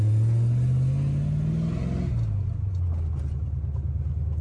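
Car engine accelerating, its pitch rising for about two seconds, then dropping at a gear change and running steadily at a lower pitch.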